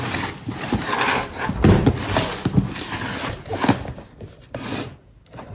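Hands handling a cardboard shoebox on a wooden table, sliding and scraping it, with several knocks, the loudest a sharp one about two seconds in. The sound dies away near the end.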